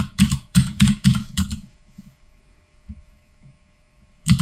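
Typing on a computer keyboard: a quick run of keystrokes, then a pause of about two and a half seconds with a few faint taps, then typing starts again near the end.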